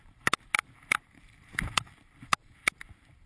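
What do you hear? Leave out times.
Skiing through deep powder snow.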